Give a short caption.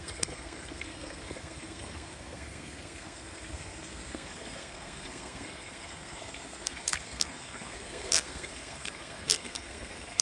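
Shallow rocky stream trickling faintly and steadily.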